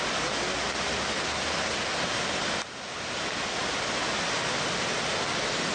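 White-water river rapids rushing over a rocky ledge: a loud, steady wash of water noise. It drops away abruptly about two and a half seconds in and swells back within half a second.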